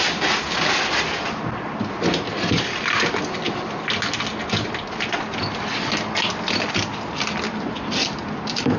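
Paper and card packaging rustling and crinkling as hands wipe on a paper towel and tear open a pack of brake pads, with many small irregular crackles and one sharp click about eight and a half seconds in.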